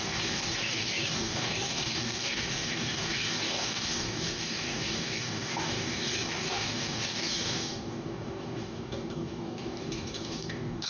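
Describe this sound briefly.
Kitchen sink faucet running as asparagus is rinsed under it.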